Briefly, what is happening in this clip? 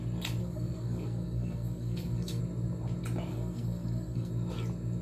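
A person eating fish and rice by hand: scattered wet chewing and lip-smacking clicks, a few of them louder, over a steady low hum.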